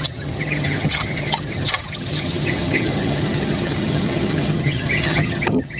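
Water splashing and dripping as a collapsible net crab trap is lowered into the river and another is hauled out, over a steady low rushing noise. A few short bird chirps come and go.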